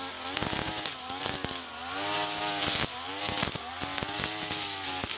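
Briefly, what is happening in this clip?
Backpack brush cutter with a Mitsubishi TU33 33 cc two-stroke engine cutting grass, its engine pitch rising and falling over and over as the throttle is worked. A steady high whine runs above the engine, which the owner likens to a turbo.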